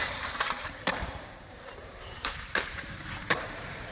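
Skateboard doing a backside Smith grind on a rail: a sharp pop and a clack of the trucks onto the rail, a scraping grind of about a second, and a hard clack on landing. The wheels then roll on concrete, with three more sharp board clacks in the second half.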